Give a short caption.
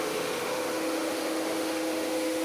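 Bosch electric pressure washer running: a steady motor hum under the hiss of the water jet spraying a split air conditioner's indoor coil.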